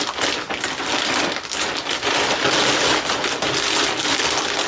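Plastic mailing bags crinkling and rustling in irregular bursts as they are handled and pulled open, with a smaller bag drawn out of the outer one.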